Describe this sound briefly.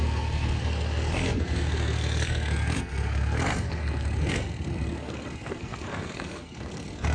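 Diesel pickup truck engine idling steadily, a low even rumble.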